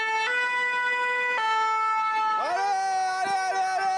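French two-tone emergency siren on a fire-brigade rescue van, loud, stepping between a high and a low note. About two and a half seconds in, a different single note slides up and holds steady.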